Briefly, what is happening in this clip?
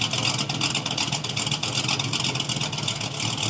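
A Ford Mustang GT's 4.6-litre V8 idling through long-tube headers, a catless X-pipe and SLP LM1 mufflers, with HP S292 cams on the stock tune.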